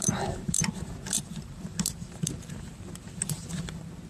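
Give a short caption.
Ratchet wrench clicking as it loosens an ignition coil hold-down bolt on the valve cover.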